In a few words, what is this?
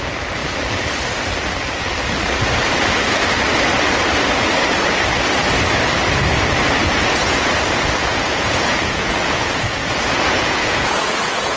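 rain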